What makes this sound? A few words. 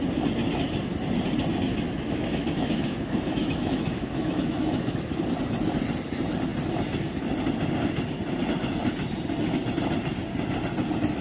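goods train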